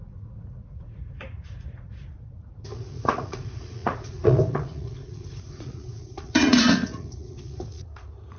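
Large aluminium cooking pot knocking and scraping on a flat iron wood-stove top, with a few separate knocks and then a louder ringing metallic clatter as the pot is settled and covered, over a low steady rumble.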